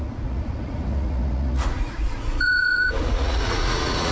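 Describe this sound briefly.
John Deere combine with a corn head attached, heard from inside the cab.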